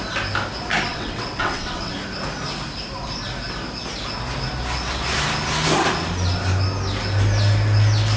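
Small birds chirping repeatedly in short falling notes, over a thin steady high tone. A few brief rustling strokes of a gift package being opened come through, the loudest about five and a half seconds in.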